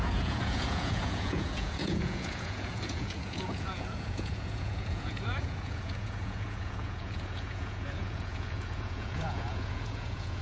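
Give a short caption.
Duramax diesel engine of a heavy-duty pickup running low and steady as it pulls a fifth-wheel trailer through a slow, tight turn.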